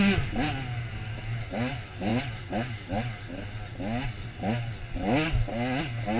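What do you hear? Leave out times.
Off-road dirt bike engine ridden hard, revving up and falling back over and over as the throttle is worked and gears change, with frequent knocks and clatter from the bike over rough ground.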